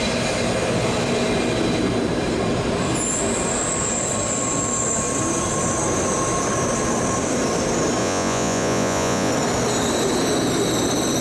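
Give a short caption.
N700A Shinkansen train running slowly along the platform, with steady rolling and running noise.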